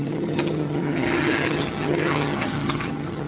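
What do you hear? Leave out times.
2013 Dodge Charger SRT8's 6.4-litre HEMI V8, heard from inside the car, running low and steady.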